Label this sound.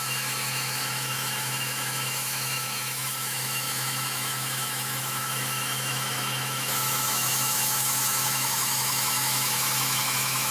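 belt grinder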